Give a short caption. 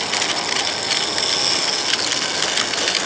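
Small electric garden-railway locomotive running along the track.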